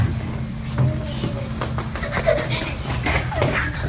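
Low murmur of voices and scattered soft laughter from an audience in a hall, over a steady low hum.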